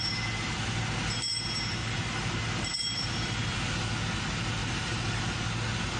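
A small altar bell rung three times, about a second and a half apart, at the elevation of the host after the consecration, over a steady low machine hum.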